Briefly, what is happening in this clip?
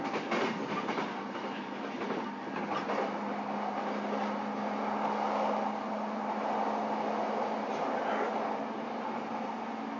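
JR East E233 series electric train running, heard from inside the carriage: a steady rumble of wheels on rail under a constant hum.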